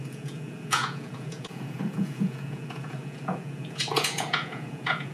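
Small hard plastic clicks and taps as the clip is fitted back onto a Trumpf surgical table hand control and a small screwdriver works its two screws. There is one sharp click about half a second in, then a run of quick clicks in the second half.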